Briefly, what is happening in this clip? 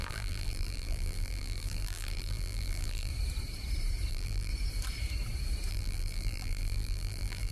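Insects trilling steadily in two high-pitched bands, over a low rumble.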